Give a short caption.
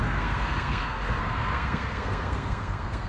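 Steady rumble of a car being driven.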